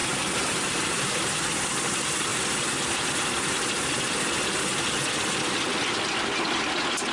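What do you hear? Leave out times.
The Ford Tri-Motor's three Pratt & Whitney radial engines running at low power on the ground, a loud, steady engine noise heard from inside the cockpit.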